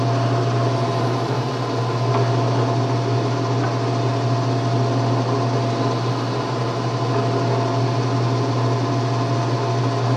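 Benchtop drill press running steadily with a constant motor hum and whine while a Forstner bit bores shallow flat-bottomed holes in a wooden bar.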